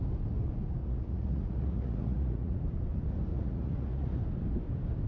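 Steady wind buffeting on the microphone of a camera riding on a vehicle along a dirt road, a low, even rumble with the vehicle's running and tyre noise beneath it.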